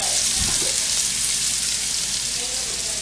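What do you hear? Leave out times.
Turnips frying in bacon fat in a stainless skillet, a steady sizzle.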